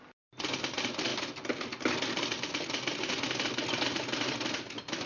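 Rapid typewriter clacking, a dense run of keystrokes that starts and stops abruptly and lasts about five seconds.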